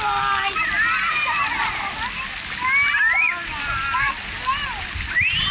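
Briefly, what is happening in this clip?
Young children calling out in high voices while splashing in shallow water on a splash pad.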